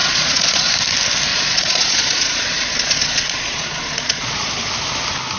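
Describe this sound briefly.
N gauge model train, a KATO ED79 electric locomotive pulling ten passenger coaches, rolling along the track: a steady hiss of wheels and motor with rapid, irregular clicking.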